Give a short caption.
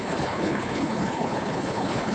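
Miniature kiddie-ride train running along its track, a steady rolling noise of its wheels and cars with no breaks or sudden knocks.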